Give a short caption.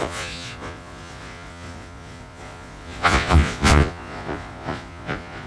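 Handling noise from a phone held in the hand: scattered soft clicks and rubs.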